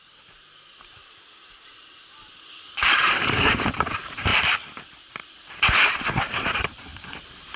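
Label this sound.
buggy engine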